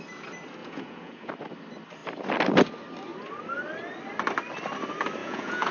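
Electric commuter train's traction motors whining in a rising pitch from about halfway through, as the train accelerates. Underneath are running noise and repeated clicks from the wheels on the rails, with a loud clatter about two seconds in.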